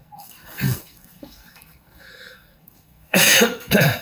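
A person coughing: a soft cough about a second in, then two loud coughs close together near the end.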